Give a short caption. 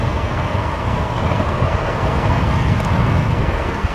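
Wind rushing over the microphone together with longboard wheels rolling on asphalt at downhill speed.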